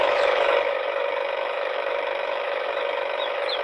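Small electric gear motor of a homemade toy tractor whirring steadily as it drives. A bird chirps repeatedly near the end.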